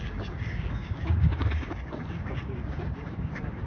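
Mallard ducks on the water quacking and calling in a scattered, overlapping chorus, with a brief low rumble about one and a half seconds in.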